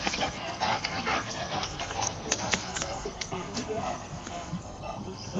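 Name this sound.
dog in water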